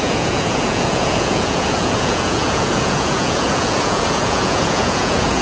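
Ocean surf washing up on a sandy beach: a steady rushing wash of breaking waves and foam.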